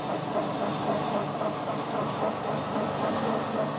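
Small animal-feed pellet mill running, pressing feed into pellets that come out of the chute hot: a steady mechanical noise with a low hum.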